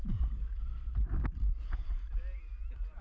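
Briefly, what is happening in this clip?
Indistinct voices of people talking, over a steady low rumble, with scattered short knocks and clicks.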